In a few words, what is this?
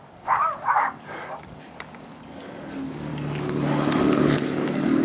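dog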